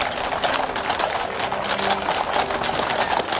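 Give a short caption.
Hooves of a large team of Belgian draft horses clopping on pavement close by, many steps overlapping into a dense, continuous clatter.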